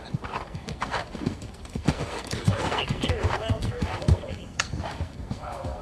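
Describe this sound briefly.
Hoofbeats of an event horse galloping on turf toward and over a cross-country log fence.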